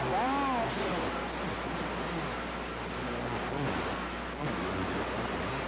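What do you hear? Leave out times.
CB radio receiver hissing with static and band noise.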